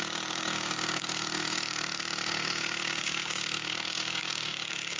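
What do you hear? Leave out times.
Suzuki LTZ 400 quad's single-cylinder four-stroke engine revving up and down repeatedly as the quad churns through snow and mud.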